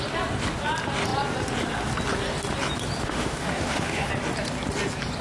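Hoofbeats of a reining horse, a young stallion, working on an arena surface: a run of irregular knocks throughout, with indistinct voices in the background.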